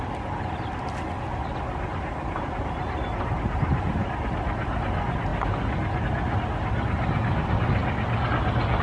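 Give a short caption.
Diesel locomotive engine running as it hauls a passenger train, a steady low rumble that slowly grows louder as the train approaches.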